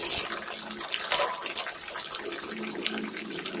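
Battered boneless fish pieces frying in hot oil in a pan: a steady sizzle with scattered small crackles, a little louder in the first second.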